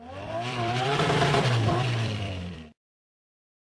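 An engine revving briefly, rising and falling slightly in pitch. It fades in and fades out, then cuts to dead silence just under three seconds in.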